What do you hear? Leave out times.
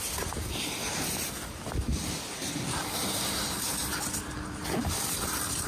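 A bare hand sweeping wet snow off a car's windshield glass: soft brushing and scraping with a few light knocks, fairly quiet.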